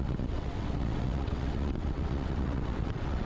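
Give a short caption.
Motorcycle engine running steadily on the move under a constant rush of road noise.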